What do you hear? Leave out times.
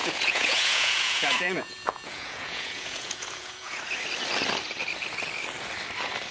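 Losi Promoto MX RC motorcycle's electric motor whining and its tyres scrabbling on loose gravel, rising and falling in surges as the throttle is worked.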